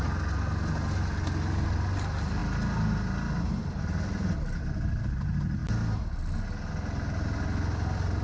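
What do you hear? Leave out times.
CFMoto ZForce 1000 side-by-side's V-twin engine running steadily under light load as it crawls over a rough dirt trail, heard from the open cab, with a few sharp knocks from the chassis or brush along the way.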